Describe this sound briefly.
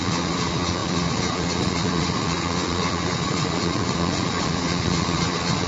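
Sawmill band saw running and cutting a mango wood plank as it is fed through the blade: a steady loud hiss with fine, even ticking.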